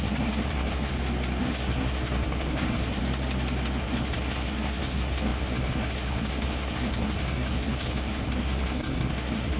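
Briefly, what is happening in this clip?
Tractor engine running steadily while driving a hydraulic BRM brush trimmer, its cutter head working through brambles and scrub, with a constant high whine over the engine.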